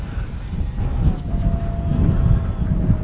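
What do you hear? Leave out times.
Electric ducted fan of a 3D-printed PETG F-35C model jet, with wind rumbling on the microphone.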